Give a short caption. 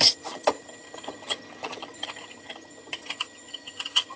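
A metal utensil clinking and scraping in a tin can as tuna is worked out of it, in many short, irregular knocks.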